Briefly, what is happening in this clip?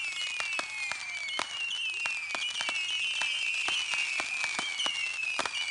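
Firework cakes firing a long, rapid volley: overlapping whistles, each falling in pitch, ring out over dense popping and crackling.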